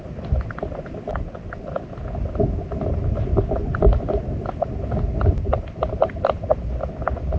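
Flowing stream water heard from beneath the surface: a low, muffled rumble of the current scattered with many small clicks and pops, the sharpest about four seconds in.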